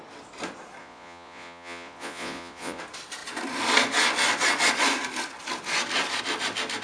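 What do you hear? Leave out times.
Plywood being hand-sanded with a sheet of sandpaper.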